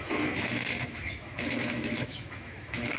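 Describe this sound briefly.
Stick (arc) welding on steel in short runs.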